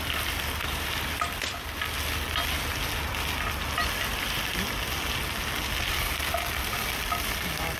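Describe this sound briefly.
Ground beef and onions frying in a cast-iron Dutch oven over a wood fire: a steady sizzle as the meat is stirred with a wooden spoon, with irregular sharp clicks and pops throughout.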